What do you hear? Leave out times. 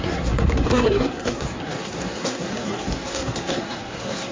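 Packaging being handled: a cardboard box, plastic wrap and polystyrene foam inserts rubbing, rustling and knocking as a boxed speaker unit is worked loose.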